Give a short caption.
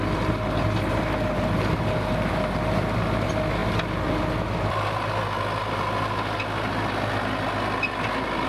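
Belarus MTZ-82 tractor's four-cylinder diesel engine running steadily while pulling a plough through frozen ground.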